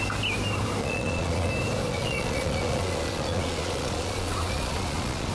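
Songbirds chirping over a steady wind hiss. A run of short chirps and a few held whistled notes comes in the first half, with only scattered faint chirps after that.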